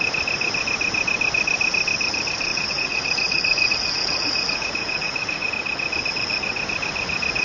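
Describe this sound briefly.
Crickets trilling.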